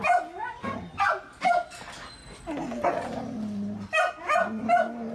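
A dog barking in play at another dog through a wire kennel fence: about six short, sharp barks, with lower drawn-out vocal sounds between them.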